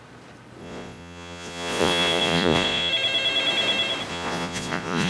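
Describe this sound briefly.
Telephone ringing in a quiet room.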